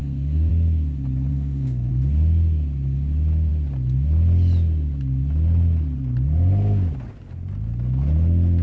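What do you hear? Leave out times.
Toyota Tacoma's engine heard from inside the cab, its revs rising and falling again and again as the truck crawls up a steep rocky trail.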